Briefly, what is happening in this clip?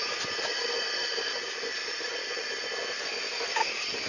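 Fast-forwarded boat-shop work: a quick run of clicks, knocks and clatter from bar clamps and plywood being handled and clamped, over a steady whine and hum.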